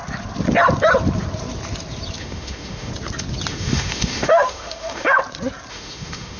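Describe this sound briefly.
Icelandic sheepdog barking while herding sheep: short, sharp barks in pairs.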